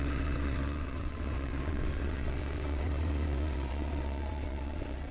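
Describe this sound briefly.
BMW R1200GS Adventure's 1170cc flat-twin engine running as the bike is ridden in slowly.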